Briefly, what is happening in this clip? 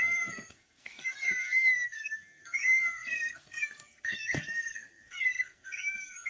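Cat mewing over and over in short, high-pitched calls.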